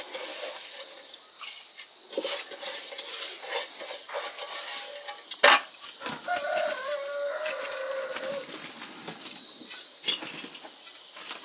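A rooster crows once, about six seconds in, for about two seconds, amid scattered clinks and taps of dishes and utensils. A steady high-pitched whine runs underneath.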